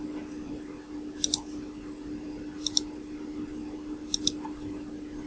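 Computer mouse buttons clicking three times, about a second and a half apart, each click heard as a quick double tick, over a steady low electrical hum.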